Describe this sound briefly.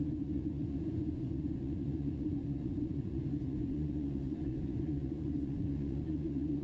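Steady cabin drone of a Boeing 737 airliner in flight, heard from a window seat: engine and airflow noise with a strong low hum, unchanging throughout.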